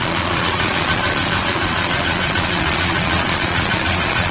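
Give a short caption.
Massey Ferguson 1035 DI tractor's three-cylinder diesel engine running steadily, with a fast, even mechanical clatter.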